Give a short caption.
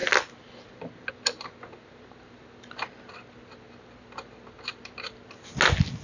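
Light clicks and taps of a metal display bracket and small hex bolts being handled and started by hand on a 3D printer frame, with a few sharper knocks.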